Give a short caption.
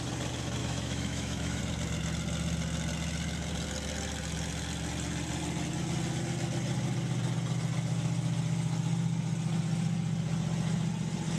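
A monster truck's large engine revving: a few quick up-and-down blips.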